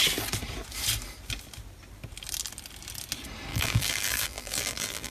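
Thin clear plastic bag rustling and crinkling as a sprue of plastic model-kit parts is drawn out of it, with one sharp click about three and a half seconds in.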